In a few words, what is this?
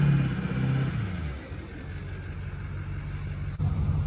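truck engine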